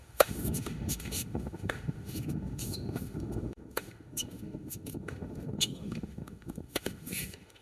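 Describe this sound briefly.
Tennis rallies on an outdoor hard court: sharp pops of racket strings striking the ball and the ball bouncing, trading back and forth between two players.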